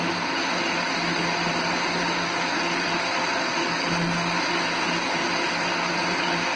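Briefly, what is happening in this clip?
Electric mixer-grinder running steadily at full speed, blending jamun fruit with water and crushed ice into juice.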